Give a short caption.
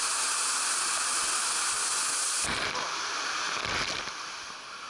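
Rushing water on a water slide.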